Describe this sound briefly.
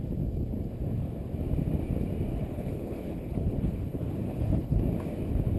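Mountain bike descending a dirt singletrack, heard from a helmet-mounted action camera: a steady, loud low rumble of wind on the microphone and tyres rolling over the trail, with scattered knocks and rattles from bumps.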